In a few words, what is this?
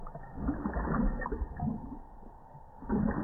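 dog drinking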